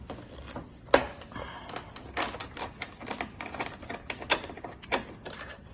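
Screwdriver turning out the small screws of a Onewheel's rear bumper: scattered light clicks and ticks of metal on metal, with a sharper click about half a second in.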